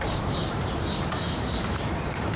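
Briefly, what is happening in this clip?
Outdoor ambience: a steady background hiss with scattered short bird chirps and a few sharp clicks.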